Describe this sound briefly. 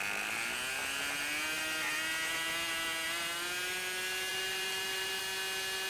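A 40-size two-stroke model glow engine turning an 11x6 propeller, running at high revs with a steady, high-pitched buzz.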